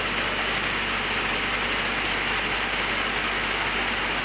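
SB30 rice mill and its bucket elevator running under load: a steady mechanical din with a constant low hum and no change in pace.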